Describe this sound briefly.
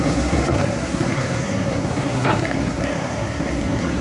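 Komatsu PC120-6EO excavator's diesel engine running steadily as the hydraulics work the boom, arm and bucket.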